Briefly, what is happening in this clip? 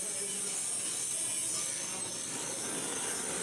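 Loud, steady mechanical running noise with a steady high-pitched whine over it, with voices faintly underneath.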